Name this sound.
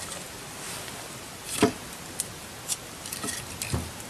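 wood stove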